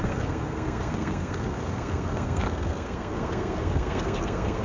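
Steady harbour ambience: an even rushing noise of water and wind with a low rumble and light scattered ticks.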